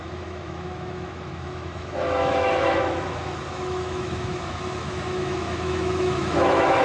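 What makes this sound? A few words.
train horn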